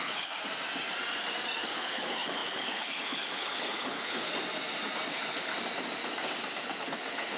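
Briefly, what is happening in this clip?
R160B Siemens subway train pulling away past the platform.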